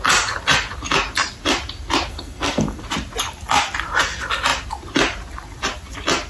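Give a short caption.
Close-miked chewing of crisp vegetables eaten with chili dip.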